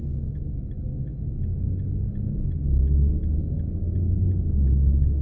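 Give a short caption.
Car engine and road noise heard from inside the cabin.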